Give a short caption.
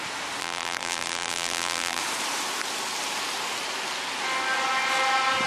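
Steady hiss of rain and wind.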